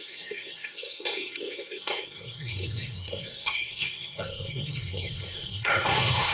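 A few light clinks of a metal ladle against a steel bowl and the pressure cooker as chopped tomato, ginger and green chillies are tipped into the pot. About six seconds in, a sharp clack, then the masala and meat sizzle loudly in hot oil as stirring starts.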